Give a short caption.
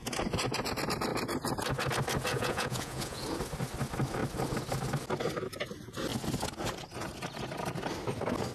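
Quick clicks and light knocks from a hand tool undoing fasteners in a car's engine bay, some in fast runs.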